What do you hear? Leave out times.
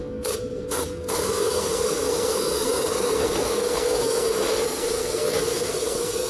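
Mini gravity-feed spray gun spraying primer: a spray hiss that stops and starts in many short bursts.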